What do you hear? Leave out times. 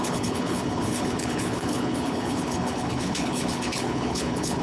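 Sanding sponge rubbing against small hard plastic model parts, a soft scratchy rubbing over a steady low hum.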